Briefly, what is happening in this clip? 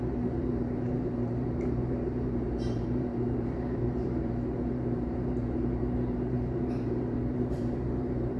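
Dover Impulse hydraulic elevator answering a hall call: a steady low hum while the car comes.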